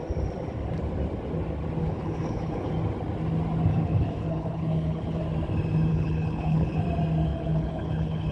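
MRT Jakarta train pulling into the station and slowing to a stop: a steady low hum, a whine that falls slowly in pitch as it brakes, and thin high squealing tones that build up toward the end.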